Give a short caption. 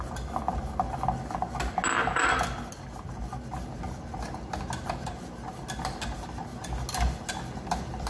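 Wire whisk stirring chocolate into hot mirror glaze in a stainless steel saucepan.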